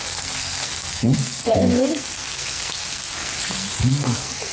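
Pork belly slices sizzling steadily on a hot flat grill plate, with a few light ticks. Short voiced sounds from the people at the table about a second in and again near the end stand out above the sizzle.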